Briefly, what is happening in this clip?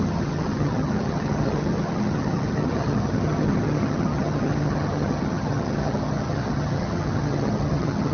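Mountain stream rushing over rocks and small cascades: a steady, even sound of running water.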